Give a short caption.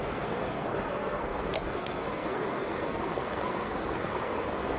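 Small creek flowing, a steady even rush of water, with a couple of short clicks.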